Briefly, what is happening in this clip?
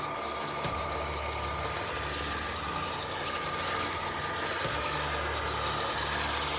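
Tracked six-wheel-drive RC truck with brushless electric motors driving over rocks, a steady motor-and-gear whine over the rattling clatter of its tracks.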